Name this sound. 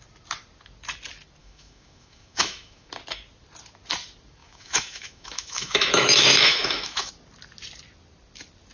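slime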